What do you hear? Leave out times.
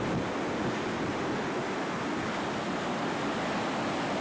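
Steady rush of the Niagara River's rapids and falls.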